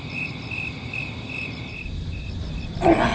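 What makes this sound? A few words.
cricket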